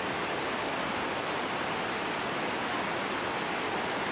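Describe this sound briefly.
Loud, steady rush of a big whitewater rapid, the river pouring and churning over rocks without a break.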